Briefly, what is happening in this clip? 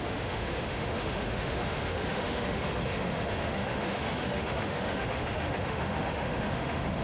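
Freight cars of a passing freight train rolling by close up, a steady loud rumble and clatter of steel wheels on rail.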